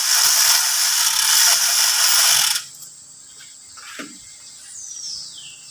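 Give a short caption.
Manual chain hoist worked by its hand chain, the chain rattling and clattering through the block with a ratcheting sound.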